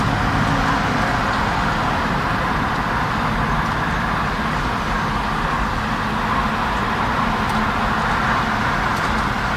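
Steady hum of distant road traffic, with no clear birdsong.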